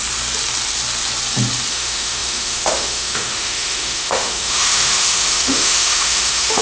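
Diced tomato, green pepper, onion and garlic sizzling in lard in a frying pan, just splashed with vinegar, while a spatula stirs and scrapes the pan with a few sharp knocks. The sizzle grows louder about four and a half seconds in.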